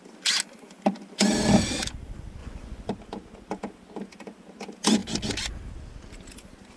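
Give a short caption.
Plastic interior trim of a Mini Cooper being dismantled.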